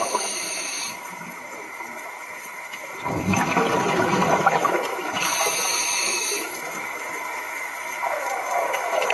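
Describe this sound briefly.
Scuba diver breathing through a regulator underwater.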